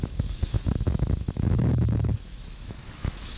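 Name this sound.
dirt bike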